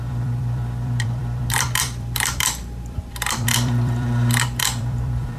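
Hampton Bay Saint Clair ceiling fan's pull-chain switch clicking through its settings, four sharp double clicks over about three seconds, over the steady hum of the fan motor. The hum fades briefly after the second pair of clicks and comes back changed, as the speed setting changes.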